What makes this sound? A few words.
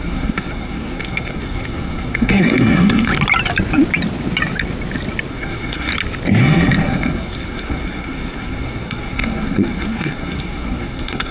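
scuba bubbles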